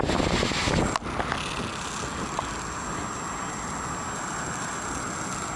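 Wind buffeting the camera microphone in rough gusts, cutting off abruptly about a second in. A steady rush of wind and surf follows, with a couple of light handling clicks.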